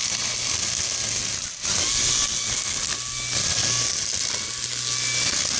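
Greenworks electric string trimmer running with zip ties in place of trimmer line, its spinning head whirring and thrashing through grass and weeds, with a short dip in level about one and a half seconds in.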